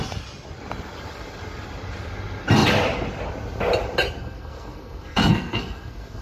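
Sharp metallic clanks and knocks on a building site, five or so, some ringing briefly, the loudest about two and a half seconds in and again about five seconds in, over a low steady rumble.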